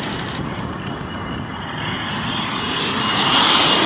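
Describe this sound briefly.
Twin RB199 turbofan engines of a Panavia Tornado jet on landing approach.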